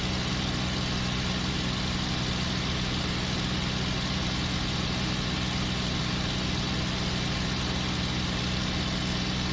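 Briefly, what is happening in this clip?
P-51 Mustang's V-12 piston engine and propeller running steadily at cruise in formation flight, heard from inside the cockpit with rushing wind noise; the pitch and level do not change.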